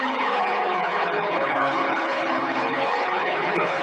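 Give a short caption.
A ring of church bells change ringing.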